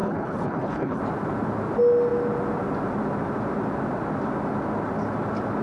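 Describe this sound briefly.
Airliner cabin noise at cruise: a steady, even rush of engine and airflow noise through the fuselage with a faint steady hum.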